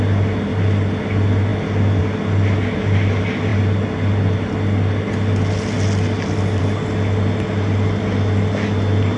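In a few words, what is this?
machine hum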